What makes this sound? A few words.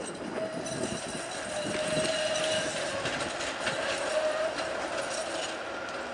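streetcar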